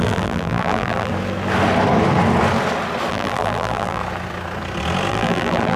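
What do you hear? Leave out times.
Motor vehicle engine running, its pitch shifting.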